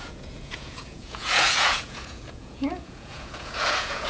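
Waxed linen thread pulled through the punched holes of a paper pamphlet binding: a rasping swish about one and a half seconds in, with small clicks of needle and paper. Near the end, a softer rustle of the pages as the pamphlet is turned over.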